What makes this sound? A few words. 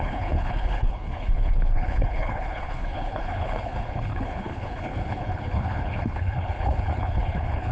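bath pump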